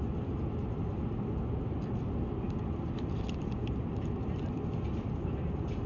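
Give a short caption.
Steady cabin noise of an Airbus A350-900 airliner in cruise: the low roar of engines and rushing air.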